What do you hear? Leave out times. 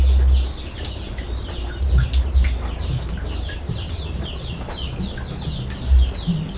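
Birds chirping steadily, a quick unbroken run of short, high, falling notes, over a low rumble that swells and fades a few times, with a few light knocks.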